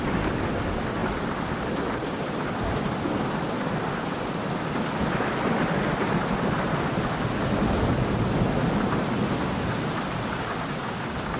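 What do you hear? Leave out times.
Thunderstorm.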